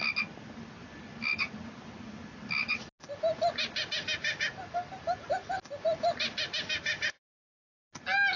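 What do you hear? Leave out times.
A string of short animal calls from different animals.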